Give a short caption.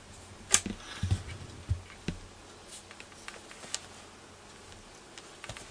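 Scattered soft clicks and dull thumps of cats moving about and pawing at a fleece cushion.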